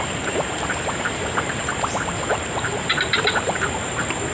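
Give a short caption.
Steady high-pitched insect drone.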